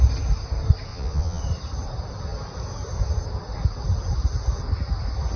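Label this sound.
insects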